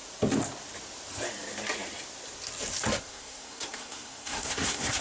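Pieces of split firewood knocking and clattering together as they are picked from a woodpile. There is one sharp knock about half a second in, more knocks around three seconds, and a quick run of clattering near the end.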